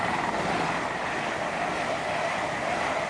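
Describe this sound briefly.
Passenger trains passing through a station at speed.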